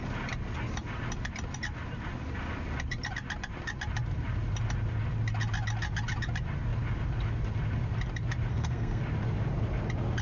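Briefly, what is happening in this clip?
Flight-deck noise of an Embraer 175 rolling along a wet runway in heavy rain: a steady rumble and hiss, with rain and windshield wipers working on the windscreen.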